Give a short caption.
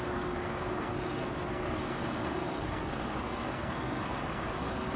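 An EMD diesel locomotive hauling a passenger train along the track, with horn sounding.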